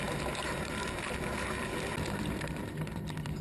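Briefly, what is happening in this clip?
Water jets from a Gorenje GS 53314 W dishwasher's spray arm spraying and splashing over the racks, dishes and tub walls in the wash cycle, heard from inside the tub.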